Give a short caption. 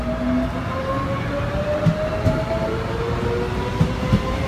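Electric commuter train pulling away and picking up speed, its motors whining steadily higher in pitch.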